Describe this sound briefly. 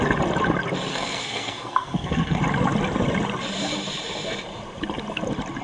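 Scuba diver breathing through a regulator underwater.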